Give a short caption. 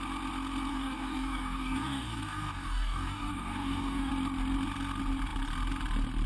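Enduro dirt bike engine running close to the microphone, its pitch rising and falling with the throttle as the bike rides a rough trail.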